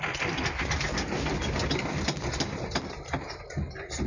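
Land Rover Defender's diesel engine running at low revs, heard from inside the cabin, as the vehicle crawls downhill in gear, with scattered knocks and rattles from the body over rough ground.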